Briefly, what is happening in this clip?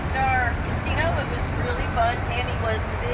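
Motorhome on the road, heard from inside the cabin: a steady low road and engine rumble.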